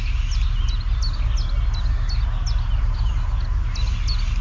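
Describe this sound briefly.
Wind buffeting the microphone with a steady low rumble.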